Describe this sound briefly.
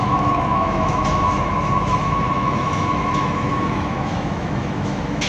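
Delhi Metro train decelerating into a station, heard from inside the coach.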